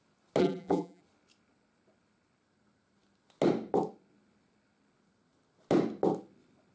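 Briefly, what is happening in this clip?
Bone awl being driven through buckskin on a wooden board with a bone mallet, punching lacing holes.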